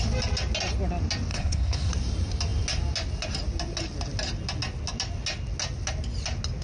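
Metal spatula and scraper blades clacking on a flat metal griddle (tawa) as street food is chopped and mixed on it. The clacks come quick and uneven, several a second, over a low steady rumble.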